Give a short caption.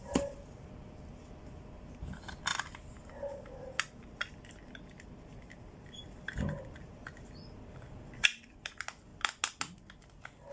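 Hard plastic toy eyeshadow compact handled by hand: irregular sharp clicks and taps of plastic on plastic, coming in clusters with short pauses between.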